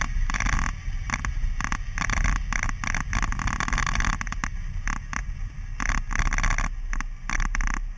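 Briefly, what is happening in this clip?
Light single-engine airplane's piston engine running at low power during the landing rollout, under heavy, irregular rattling and knocking from the shaking cabin and headrest-mounted camera.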